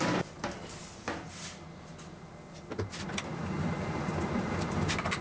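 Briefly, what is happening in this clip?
Sheet-aluminium enclosure of a CNC milling machine being lifted off.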